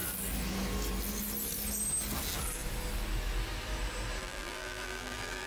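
A loud, steady low rumble with a faint held hum above it, broken by a few sharp hits near the start and about halfway through.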